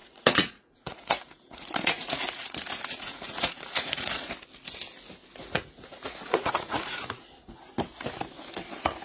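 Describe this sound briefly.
A Topps Chrome hobby box being torn open and its foil card packs crinkling as they are pulled out and laid on a table, in irregular bursts of tearing and rustling.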